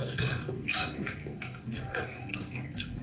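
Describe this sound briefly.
Metal spoon scraping and clinking against a ceramic dinner plate while scooping up rice, with many sharp, irregular clinks.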